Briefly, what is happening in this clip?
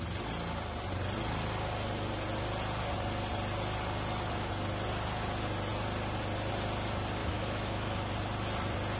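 Toro TimeMaster walk-behind mower's engine running steadily.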